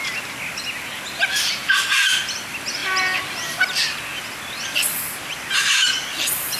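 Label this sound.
birds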